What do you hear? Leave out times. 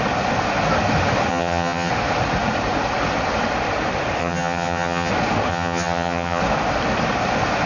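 Steady rush of wind and water under way on a sailboat.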